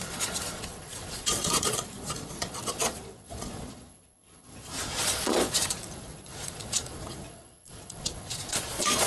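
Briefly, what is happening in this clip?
Steel hand tools (a combination square and a scriber) clinking, tapping and scraping against a steel plate and the workbench as the plate is marked out: scattered sharp clicks and clinks with scraping strokes between them.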